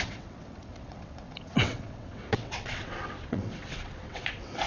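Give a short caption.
Heavy wooden timbers being slid out from under a table saw: a few sharp wooden knocks and small clicks.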